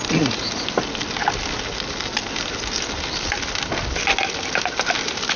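Chopped nettles sizzling in a frying pan over a wood fire. Scattered sharp clicks and knocks run through it, the loudest a knock right at the start.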